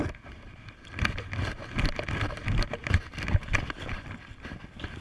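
Quick footsteps crunching through deep snow, a run of irregular thumps and crunches.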